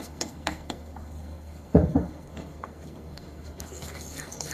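Steel spoon mixing gelatine paste in a small stainless steel bowl: a few light clinks of spoon on bowl in the first second, a dull thump about two seconds in, then quicker scraping against the bowl near the end.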